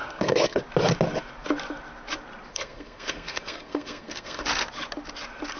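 Metal fitting of a braided fuel line being handled and threaded onto a fuel rail adapter: a few sharp clicks and knocks about half a second to one and a half seconds in, then light ticking and rubbing of the parts.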